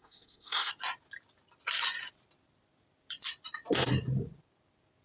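Crinkling and tearing of an adhesive bandage's wrapper being opened by hand, in a few short crackly bursts, with a dull thump about three and a half seconds in.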